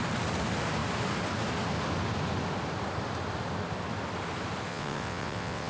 Soundscapes > Nature
Crashing waves by the coast 1
Ocean waves on the beach. Recorded on the Isle of Man, Glen Maye Beach. Recorded with Rode NTG5, Tascam DR40.
sea, waves, shore, coast, ocean